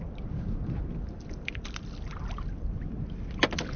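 Water lapping against the hull of a small open boat over a steady low rumble, with a few light clicks and one sharper knock about three seconds in.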